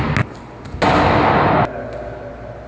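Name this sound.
basketball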